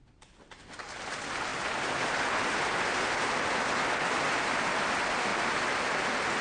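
Large audience applauding. It begins with a few scattered claps and swells within a couple of seconds into full, steady applause.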